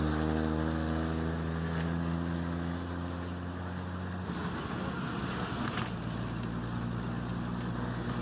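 Engine of a moving road vehicle running steadily under a haze of road and wind noise. Its note changes about four and a half seconds in.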